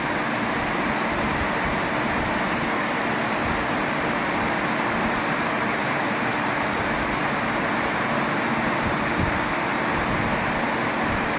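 Twin-fan evaporator unit (LU-VE Vantage unit cooler) in a freezer cold room, its two fans running with a steady, even rush of air while the room pulls down toward its −25 °C setpoint.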